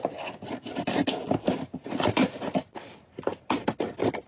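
Scissors cutting along the taped seam of a cardboard shipping box: an irregular run of snips and scrapes, sharpest about one and a half seconds in and again around three and a half seconds in.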